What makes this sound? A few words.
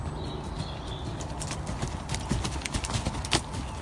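horse hooves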